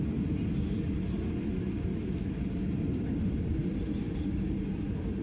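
Steady rumble of an airliner's engines and rolling noise heard from inside the cabin as the plane moves along the runway.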